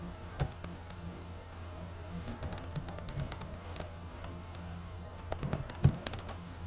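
Typing on a computer keyboard: scattered keystrokes with a couple of quick flurries, over a steady low hum.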